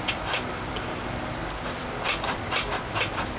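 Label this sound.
ATV throttle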